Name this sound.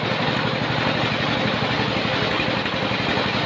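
sawmill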